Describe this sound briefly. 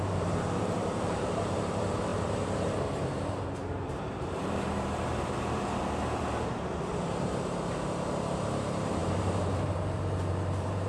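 Automatic sewing machines and workshop machinery running.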